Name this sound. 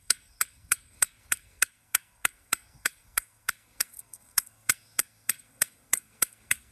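hammerstone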